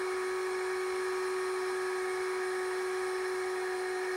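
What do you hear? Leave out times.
Home-movie film projector running, a steady motor whine with a constant pitched hum.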